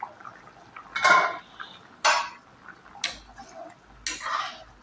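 Metal ladle knocking and scraping against the side of a stainless steel pan while stirring a boiling curry: four clanks about a second apart.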